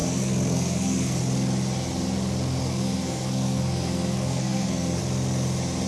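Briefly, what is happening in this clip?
Twin six-cylinder piston engines of a Cessna 310 running at takeoff power through liftoff and climb-out, heard from inside the cabin. A steady, loud drone with a slow, regular wavering pulse.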